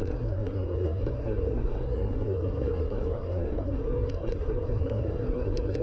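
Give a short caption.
Steady freeway traffic noise of cars and trucks passing in the lane beside a bicycle on the shoulder, under a loud, deep rumble of wind on the bike-mounted microphone. A few faint clicks are heard now and then.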